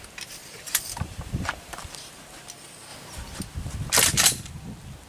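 Scattered small clicks and taps of equipment being handled on a pickup's tailgate as a tranquilliser dart is prepared, with a short, louder rustling clatter about three and a half seconds in.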